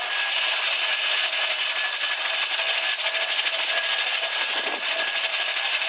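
Pre-1905 veteran car engine running as the car creeps along at walking pace, a loud, steady, rapid mechanical chatter.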